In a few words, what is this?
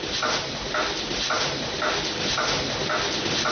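clock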